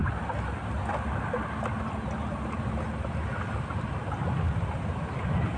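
Sugar and water being stirred with a wooden stick in a plastic bucket, a low swishing slosh with faint scattered knocks and one low thump right at the start, under wind rumble on the microphone.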